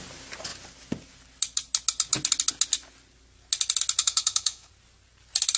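Rapid mechanical clicking in three short runs of about ten clicks a second, with gaps between them.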